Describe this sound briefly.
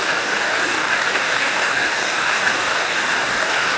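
Shallow water running over rocks, a steady rushing hiss.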